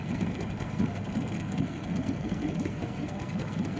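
Small boat's outboard motor running steadily at low speed while trolling, a fast even hum.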